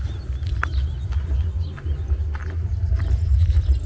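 Footsteps of a person walking on a grassy gravel lane, irregular soft crunches over a steady low rumble on the microphone, with a few faint bird chirps.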